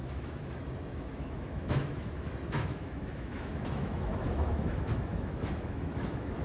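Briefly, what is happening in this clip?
Steady low rumble of city traffic.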